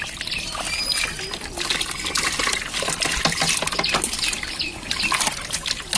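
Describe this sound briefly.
Hands and a steel bowl squelching and sloshing through thick, watery mud, with irregular wet slaps and splashes.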